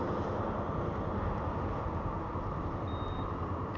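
Steady low rumble of a scooter's engine and wind noise on a helmet-mounted camera's microphone as the scooter rolls slowly to a stop, easing off slightly. A brief faint high beep sounds about three seconds in.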